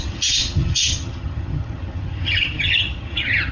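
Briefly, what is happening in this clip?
Budgerigars chattering in short chirps and squawks that come in bursts.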